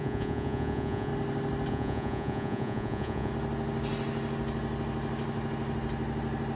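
The carrier (lower) diesel engine of a Tadano Faun ATF 70-4 all-terrain crane idling steadily at an even pitch.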